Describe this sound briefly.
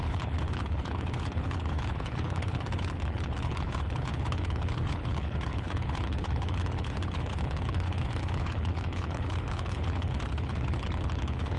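Alcohol-injected small-block Ford V8 of a sand drag Bronco running steadily at low revs through open zoomie exhaust stacks: a loud, deep, even exhaust note with no revving.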